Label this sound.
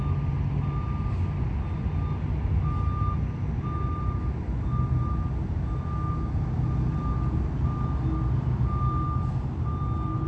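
backup alarm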